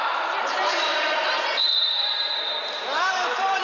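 Children's voices shouting and calling in a large, echoing sports hall during an indoor youth football game, with ball thuds on the hall floor. A high, steady whistle-like tone sounds for about a second in the middle, and loud rising-and-falling shouts follow near the end.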